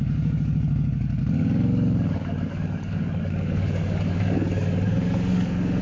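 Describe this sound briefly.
Can-Am Outlander 850 XMR's V-twin engine running hard, revving up and dropping back several times.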